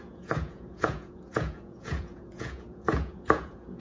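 Kitchen knife chopping on a plastic cutting board in a steady rhythm of about two strokes a second.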